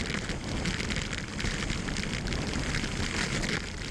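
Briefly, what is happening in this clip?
Salomon cross-country skis hissing and scraping steadily over groomed snow on a fast downhill glide, mixed with air rushing past the microphone.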